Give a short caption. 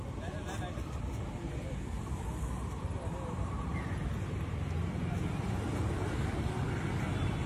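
Steady rumble of road traffic on a busy city street.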